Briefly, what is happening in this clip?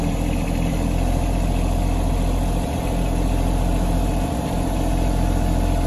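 Yanmar SA324 compact tractor's three-cylinder diesel engine running steadily at idle while the YL210 front loader's hydraulics are worked to hook on and curl up the quick-attach bucket.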